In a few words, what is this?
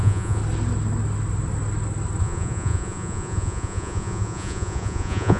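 honeybees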